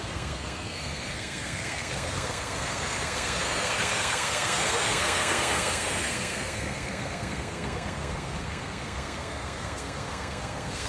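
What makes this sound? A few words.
vehicle splashing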